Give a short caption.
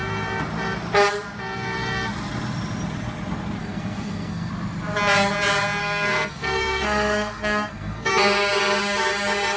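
Tow trucks' air horns blasting as the trucks pass, in long held blasts and quick runs of short toots. Between the horn bursts, the trucks' diesel engines rumble as they roll by.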